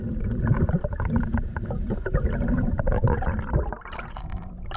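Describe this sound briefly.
Underwater sound through a diver's camera housing: a muffled gurgling wash of water, with a few sharp clicks.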